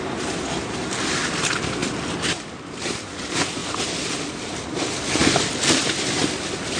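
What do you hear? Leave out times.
Fabric rustling and flapping as a tent's mesh inner and a patterned floor sheet are handled, shaken out and spread across the tent floor.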